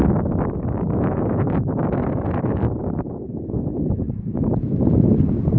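Wind buffeting the microphone: a rough, gusty rumble that swells again near the end.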